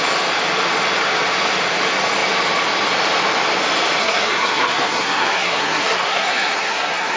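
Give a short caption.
Jet engines of taxiing Airbus A320-family airliners at low power.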